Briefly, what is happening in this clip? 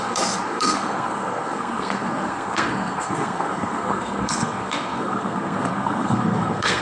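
Steel spoon clinking against a white ceramic bowl while stirring minced chicken filling.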